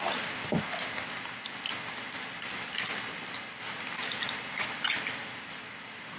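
Foil wrapper of a trading-card pack being torn open and crumpled by hand: faint, irregular crinkling and crackling that stops about a second before the end.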